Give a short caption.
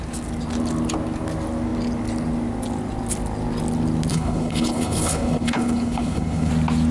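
Chewing and eating sounds with several sharp utensil clicks.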